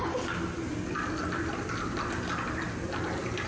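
Water churning and bubbling steadily in a tub around a person's submerged legs.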